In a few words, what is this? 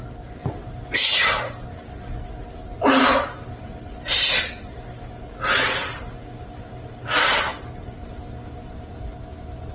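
breathing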